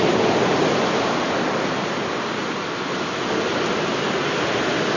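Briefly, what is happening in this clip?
Ocean surf breaking on a beach.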